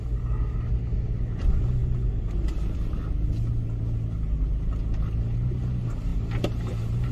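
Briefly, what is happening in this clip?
Toyota FJ Cruiser's V6 engine running as it drives over a rough dirt track, heard from inside the cabin: a steady low rumble with the engine note rising and falling, and a few knocks and rattles from bumps.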